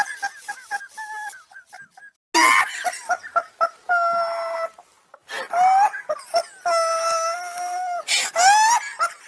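A very high-pitched voice wailing and crying in long, drawn-out notes, some bending upward, after a few short whimpering sounds at the start.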